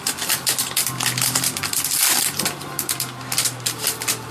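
Foil wrapper of a trading-card pack crinkling and tearing as it is opened, a run of quick crackles with the loudest about two seconds in.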